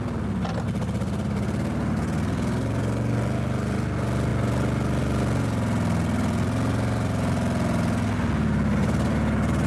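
A classic Lada's four-cylinder engine runs unevenly after its burnt pistons were patched with glue and cold weld. By ear it is firing on only two or three cylinders, with heavy blow-by.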